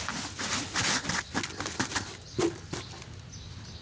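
Upturned container packed with wet, gritty charcoal-ash paste being tapped and worked loose, a run of sharp taps and knocks thickest about a second in, with a duller thump a little past halfway as it comes off the moulded mound.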